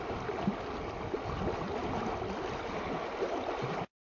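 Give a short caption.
River water running over rocks, a steady rushing.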